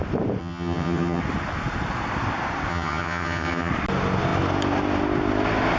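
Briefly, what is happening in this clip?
A level-crossing warning bell ringing steadily as an electric train rolls past.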